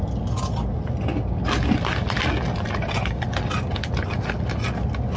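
Close-miked chewing of a crunchy chicken-flavoured snack: a run of short, crisp crunches, with a few sharper, louder ones about one and a half to two and a half seconds in.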